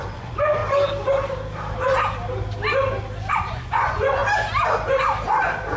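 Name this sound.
dog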